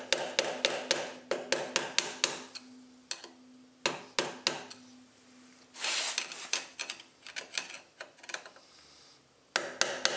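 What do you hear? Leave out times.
Light, rapid taps of a small hammer on a screwdriver, bending back the metal locking tabs on the oil passageway pipe bolts of a motorcycle crankcase.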